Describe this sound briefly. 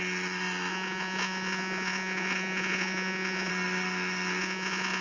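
OS MAX-46FX-H two-stroke glow engine of a Hirobo Lama SA-315B RC helicopter running steadily at hover power, a high buzzing note together with the whir of the rotors.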